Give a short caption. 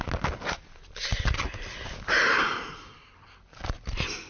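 Beeswax-coated cotton food wrap crackling and crinkling as it is handled and rubbed close up against the microphone, in quick irregular clicks.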